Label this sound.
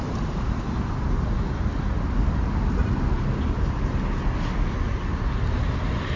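ambient noise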